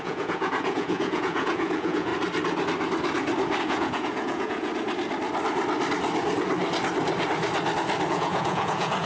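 GWR 5700-class 0-6-0 pannier tank steam locomotive working a train, its exhaust beating in a rapid, steady rhythm.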